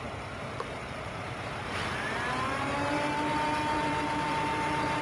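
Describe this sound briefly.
Steady rumbling noise.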